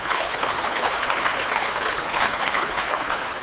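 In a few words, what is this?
audience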